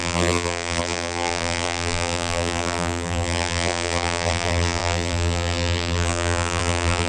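Small waves washing on a pebble shore, the hiss swelling a few times, over a low rumble of wind on the microphone.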